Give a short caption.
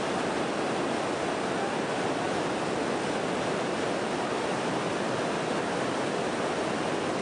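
Whitewater rapids rushing: a loud, steady wash of water noise that never lets up.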